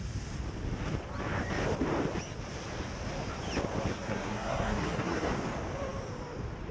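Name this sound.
wind noise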